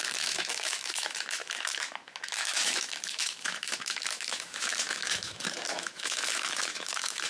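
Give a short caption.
Foil blind-box pouch crinkling and crackling as it is handled and worked open.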